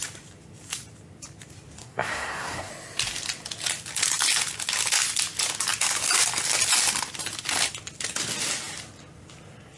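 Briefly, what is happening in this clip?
A foil trading-card pack being torn open and its wrapper crinkled.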